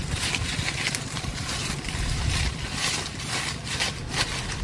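Dry fallen leaves rustling and crackling as hands rake and gather them up from the ground, in irregular bursts.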